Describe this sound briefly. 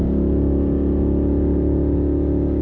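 Small motorboat's engine running under way.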